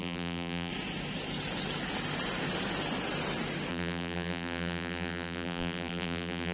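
A vessel's engine droning steadily under an even hiss of wind and sea.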